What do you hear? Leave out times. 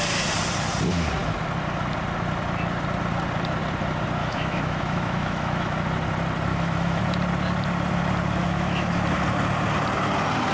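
Emergency vehicles' engines at an accident scene: a steady low engine drone as an ambulance drives up and stops beside an idling fire engine.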